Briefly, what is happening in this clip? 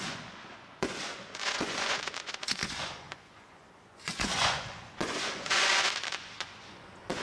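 Aerial fireworks bursting overhead.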